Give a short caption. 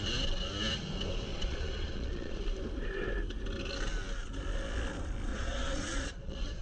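Kawasaki KDX250 single-cylinder two-stroke dirt bike engine revving hard and falling back again and again while riding a dirt track, with wind noise over the microphone.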